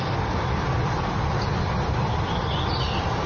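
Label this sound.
insects and birds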